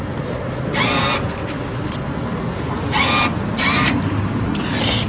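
Claw-machine arcade background: a steady low machine hum with a few short noisy sounds about one, three, four and five seconds in.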